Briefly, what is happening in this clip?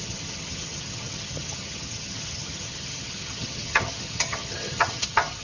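Chopped onions and pine nuts sizzling in olive oil in a stainless steel skillet over high heat, a steady hiss.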